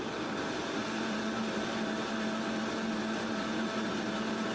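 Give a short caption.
Countertop blender running steadily on high while salt water is slowly added, emulsifying the oils into a creamy butter.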